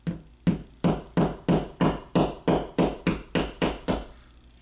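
Claw hammer tapping a plastic wall anchor into a hole in the wall: about a dozen quick, even taps, roughly three a second, that stop about four seconds in.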